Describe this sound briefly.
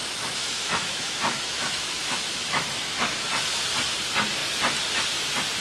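Steam locomotive working slowly away from a halt: a steady hiss of steam with a regular beat of sharp exhaust chuffs, growing louder as the engine draws nearer.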